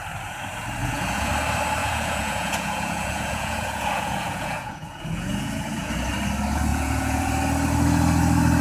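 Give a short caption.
Chevrolet Lumina's engine accelerating away.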